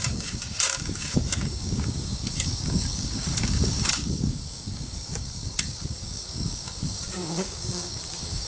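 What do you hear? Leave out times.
A steady, high-pitched chorus of insects over a low rumble.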